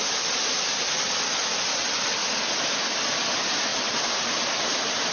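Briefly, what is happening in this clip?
Waterfall cascading down a rock face into a pool: a steady, even rush of falling water.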